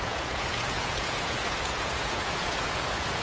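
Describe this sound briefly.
Steady rain falling, an even continuous patter with a few slightly louder single drop ticks now and then.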